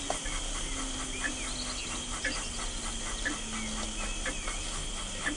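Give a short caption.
Retrol model steam beam engine and its horizontal boiler running.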